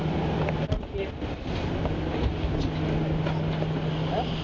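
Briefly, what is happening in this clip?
Engine hum and road noise of a moving bus heard from inside the cabin.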